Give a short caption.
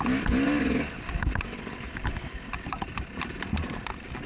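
Off-road dirt bike engine revving up and down over and over as it is ridden.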